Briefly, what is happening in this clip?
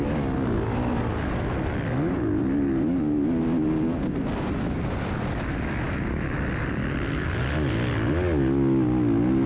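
Enduro racing motorcycle engine running hard, heard from a camera mounted on the bike.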